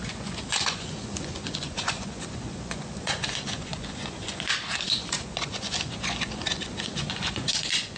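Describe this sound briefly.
A small cardboard makeup box being handled and opened by hand: irregular light clicks, taps and scrapes.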